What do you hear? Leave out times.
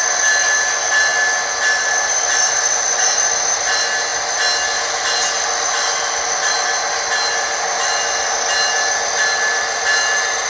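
Sound-equipped model diesel locomotive running steadily, its engine sound played through a small onboard speaker: thin, with no deep bass and no change in pitch.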